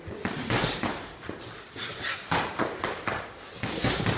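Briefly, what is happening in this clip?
Punches and kicks landing in light kickboxing sparring: irregular slaps and thuds of gloves, focus mitts and padded shins striking, with feet shuffling on the mats.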